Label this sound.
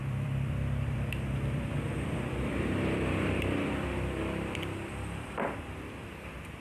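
motor vehicle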